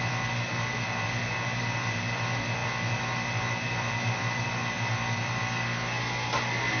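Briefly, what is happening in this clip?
Electric pump of a Buon Vino tabletop bottle filler running steadily with a whine, pumping sanitizer solution up through the filler into a bottle.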